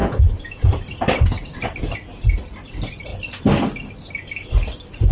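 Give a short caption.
Soft footsteps and irregular light knocks and clicks of someone moving about a room.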